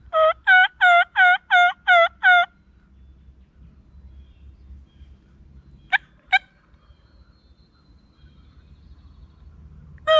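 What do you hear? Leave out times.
Hen turkey yelping.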